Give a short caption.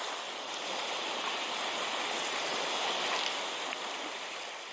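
Baltic Sea surf breaking on a sandy shore.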